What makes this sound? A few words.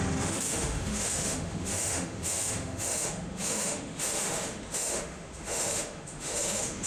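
hand tool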